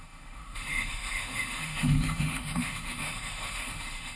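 Heavy thumps in the boat's cockpit as a landed albacore is clubbed, the loudest about two seconds in, over steady wind and water noise.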